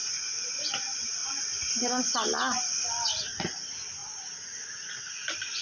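A person's voice speaks briefly about one and a half seconds in. A steady high hiss runs underneath, broken by a few light clicks.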